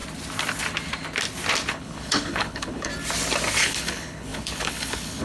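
A sheet of paper rustling and crinkling as it is handled and laid flat, in irregular short strokes.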